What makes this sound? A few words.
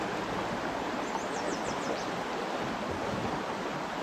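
river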